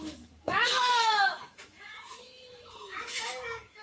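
A cat meowing: three drawn-out meows that rise and fall in pitch. The loudest comes about a second in, and the later two are fainter.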